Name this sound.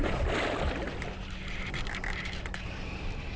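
fish splash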